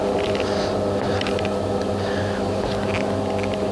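Steady hum of bowling-alley machinery at a few fixed pitches, with scattered faint clicks and one small knock about a second in.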